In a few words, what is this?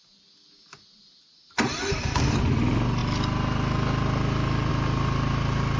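engine welder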